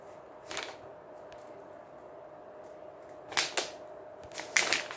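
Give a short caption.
Paper instruction leaflet rustling and crackling as it is unfolded and handled, in four short bursts over a faint steady hum.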